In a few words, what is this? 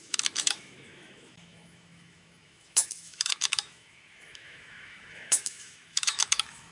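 rifle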